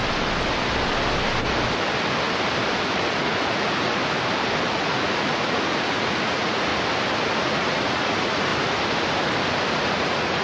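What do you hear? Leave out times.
Steady, even hiss of recording noise, with no distinct sounds standing out of it.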